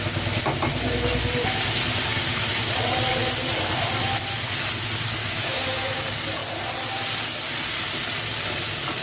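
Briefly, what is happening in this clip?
Chopped vegetables frying in hot oil in a metal kadai, giving a steady sizzle, with a metal spatula now and then stirring them and scraping the pan.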